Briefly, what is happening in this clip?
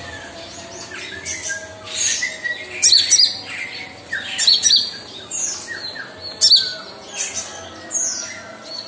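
Kolibri ninja (Van Hasselt's sunbird) singing.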